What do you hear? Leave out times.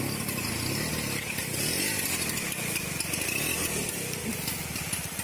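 Two-stroke Vespa scooter engine revving up and down unevenly under load.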